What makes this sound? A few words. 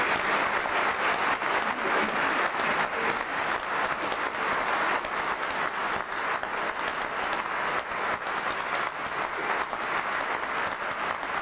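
applause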